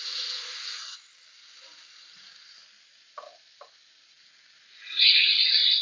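Oiled, marinated chicken and vegetable skewers sizzling as they are laid on the hot ribbed plate of an electric contact grill. A loud sizzle at the start fades after about a second, two light clicks follow, and a second loud sizzle comes about four and a half seconds in as the next skewer goes down.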